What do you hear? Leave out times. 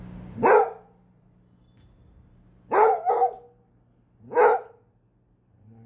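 Basset hound barking.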